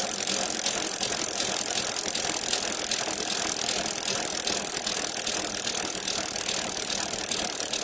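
Bicycle freewheel hub clicking in a fast, even ratchet as the wheel coasts, starting suddenly and running steadily.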